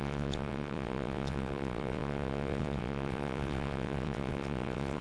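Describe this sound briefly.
BMW E46 M3 heard from inside the cabin, cruising at a steady speed: the S54 inline-six drones low under a dense, even rumble of road noise, with a few faint ticks.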